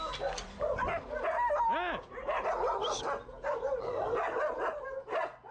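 Many dogs barking and yelping over one another, a continuous din of short overlapping barks with a high yelp about one and a half seconds in.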